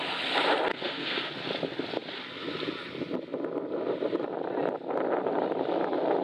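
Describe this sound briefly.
Bow wave of a boat under way, water rushing and splashing along the hull, with wind buffeting the microphone.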